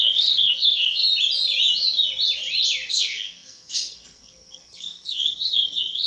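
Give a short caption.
Ultramarine grosbeak (azulão) singing.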